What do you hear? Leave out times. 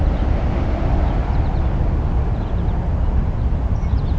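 Outdoor background: a steady low rumble of noise with a few faint, short, high bird chirps now and then.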